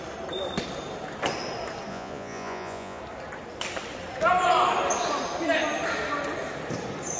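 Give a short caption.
Table tennis ball clicking against paddles and the table in rallies, sharp ticks coming at irregular intervals.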